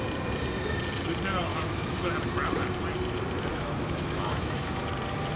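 Radio-controlled model airplane flying past overhead, its engines a steady distant drone, with faint voices of onlookers around one and a half to two and a half seconds in.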